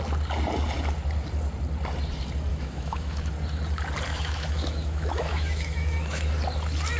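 Rushing river water: a steady low rumble throughout, with scattered small clicks and a few short chirps over it.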